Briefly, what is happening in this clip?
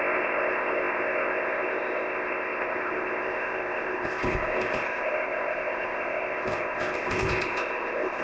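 Icom HF transceiver's receiver giving a steady hiss of band noise as the dial is tuned across the 75-metre band, with no station heard.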